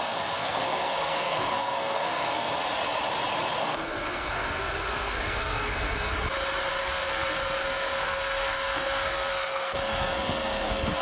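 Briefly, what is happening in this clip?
High-speed electric rotary tool whining as its small burr grinds the dimpled steel of an axe head, its pitch shifting abruptly a few times.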